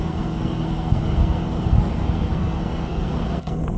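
Diesel engine of a PESA SA135 railcar running steadily at idle, a low, even hum.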